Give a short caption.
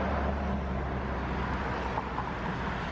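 Wind rumbling on the microphone of a camera riding on a moving bicycle.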